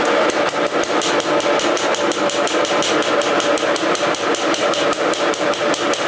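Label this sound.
hammer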